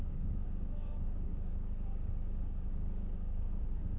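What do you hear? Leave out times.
Jeep Wrangler's engine running steadily at low revs as it drives a sandy track.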